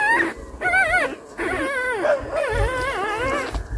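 Young beagle puppies whimpering: a string of high, wavering cries, several puppies overlapping, with a sharp click just before the end.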